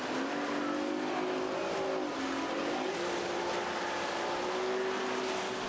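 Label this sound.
outboard motor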